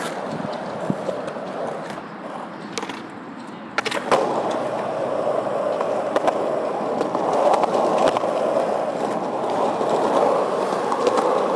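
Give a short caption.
Skateboard wheels rolling over concrete: a steady rumble broken now and then by sharp clacks.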